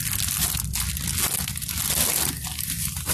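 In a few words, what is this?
plastic bag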